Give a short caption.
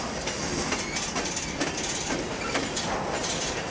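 Freight train of stone hopper cars rolling past close by, steel wheels clacking over the rail joints in a steady, irregular clatter.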